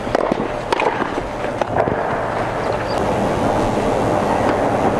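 A few sharp tennis-ball impacts in the first two seconds, then steady outdoor court ambience with no further knocks.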